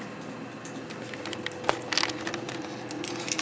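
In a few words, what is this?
food handling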